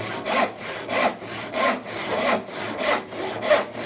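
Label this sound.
handsaw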